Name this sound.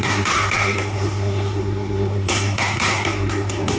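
spoon and pan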